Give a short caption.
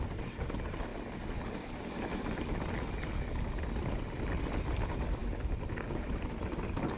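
Mountain bike riding down a dirt trail: wind buffeting the microphone over a steady rumble of tyres on the ground.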